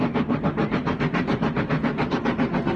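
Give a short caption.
Steam locomotive hauling its train, the exhaust beating in a rapid, even chuff that grows steadily louder as it comes nearer.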